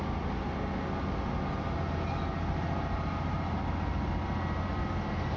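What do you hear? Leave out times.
A Hitachinaka Seaside Railway Minato Line diesel railcar running steadily, heard from inside: an even engine drone with the rumble of the wheels on the rails.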